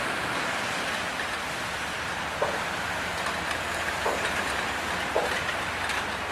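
Scania V8 timber truck driving off on a forest gravel road, its engine and tyres making a steady rumble and hiss. A few sharp clanks come over the second half as the empty log bunks and crane rattle.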